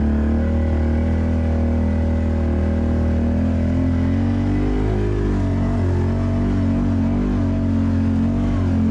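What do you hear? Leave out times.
Off-road vehicle engine running and revving.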